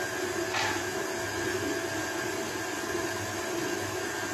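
Electric stand mixer with a flat paddle attachment running steadily on slow, beating butter and sugar. A single short click about a second in.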